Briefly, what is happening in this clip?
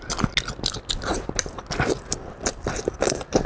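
Close-miked biting and chewing of glazed pork, with many sharp, irregular crunches and wet mouth sounds.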